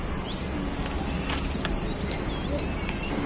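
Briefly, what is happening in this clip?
Outdoor rural ambience: small birds giving short rising chirps now and then over a steady low rumble.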